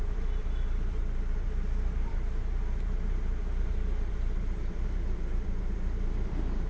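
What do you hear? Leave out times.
Hyundai i20 engine idling steadily, heard from inside the cabin, running cold just after starting.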